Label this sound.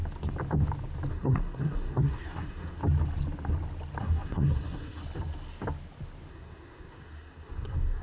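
kayak hull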